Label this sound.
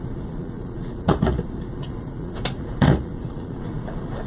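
scissors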